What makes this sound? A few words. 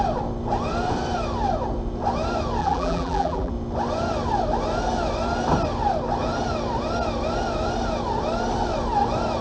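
hoist rope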